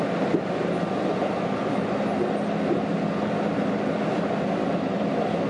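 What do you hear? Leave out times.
Keihan electric commuter train running at speed, heard from inside the front car behind the driver's cab: a steady rumble of wheels on rail with a faint motor hum and a couple of brief clicks from the track.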